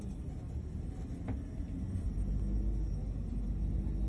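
Steady low rumble of airport apron noise around a parked airliner, growing louder a little over two seconds in, with a faint steady hum and a single click about one and a half seconds in.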